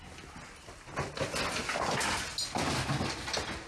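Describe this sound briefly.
A man falling into a hole in a dirt path: a few scuffs.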